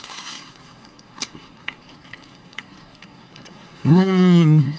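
A bite into lightly pan-toasted bread, then chewing with small soft crunches. About four seconds in comes a hummed 'mmm' of enjoyment, about a second long, rising then falling in pitch.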